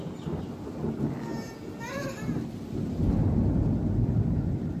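Heavy rain pouring down with thunder rumbling after a lightning flash; the rumble swells again about three seconds in.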